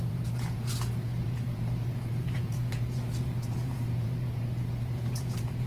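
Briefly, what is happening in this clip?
Steady low hum, with a few faint, short clicks and rustles of a plastic Mini Brands capsule ball and small toy pieces being handled.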